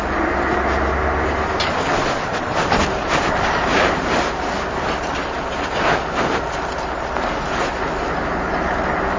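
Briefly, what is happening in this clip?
Inside a diesel city bus under way: the engine note rises several times in steps as the bus pulls through its gears, over a low road rumble. Scattered knocks and rattles come from the bus body.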